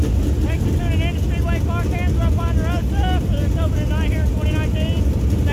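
Dirt late model race car engines running together in a pack, a steady low rumble, with a man's voice talking over them from about half a second in.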